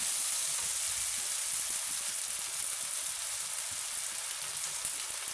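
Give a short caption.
Washed basmati rice sizzling loudly in hot ghee in a metal kadai while it is stirred with a metal spatula, with a few scrapes of the spatula on the pan.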